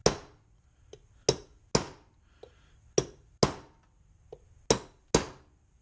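Ball-peen hammer striking a steel punch to drive a bearing out of an NP231 transfer case's slip yoke eliminator housing: seven sharp metallic blows, mostly in pairs, each ringing briefly.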